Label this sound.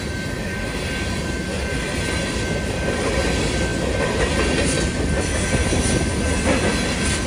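freight train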